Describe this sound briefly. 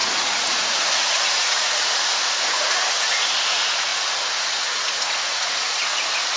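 Steady rain falling on leaves and water, an even hiss, with a few short bird chirps scattered through it.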